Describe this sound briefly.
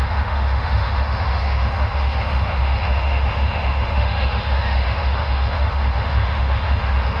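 HO scale model of a New York Central Niagara 4-8-4 steam locomotive running past with its train: a steady low rumble under an even hiss.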